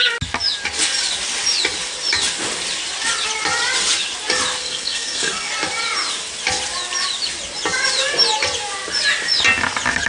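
Chickens clucking, with a spatula scraping and knocking against a metal wok as vegetables are stir-fried; a quick run of metal clatter comes near the end.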